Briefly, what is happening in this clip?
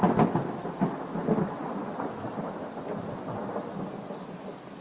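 Thunderstorm.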